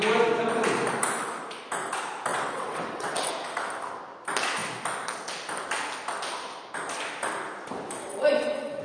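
Celluloid-type table tennis balls clicking off rubber paddles and bouncing on the table in a quick, steady run during multiball backhand topspin practice against backspin feeds. The clicks stop near the end.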